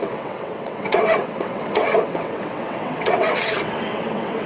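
Short scrapes, rubs and knocks of hands and tools working on parts in a car's engine bay, coming in three or four brief bursts about a second apart; the last, a little over three seconds in, is the longest and hissiest.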